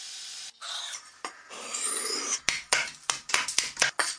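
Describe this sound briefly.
A meat cleaver chopping into a wooden block.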